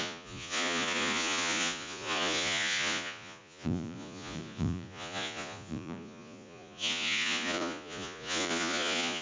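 Clear plastic shrink-wrap crinkling and tearing as it is pulled off a cardboard box, in two long stretches with a quieter gap in the middle. In the gap come two short soft knocks.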